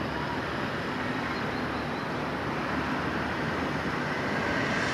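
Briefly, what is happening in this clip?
Steady outdoor town ambience: a constant wash of distant road traffic.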